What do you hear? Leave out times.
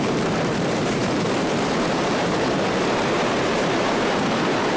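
A mass of fireworks exploding all at once, making a dense, steady roar that barely changes in level.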